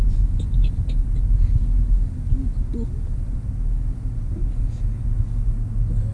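Low, steady rumble of a car's engine and tyres heard from inside the cabin while driving.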